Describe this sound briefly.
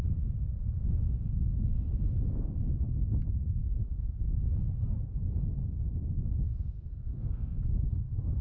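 Wind buffeting the microphone of a handlebar-mounted camera on a bicycle ridden into a headwind: a steady low rumble.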